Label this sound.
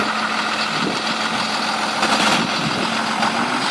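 truck engine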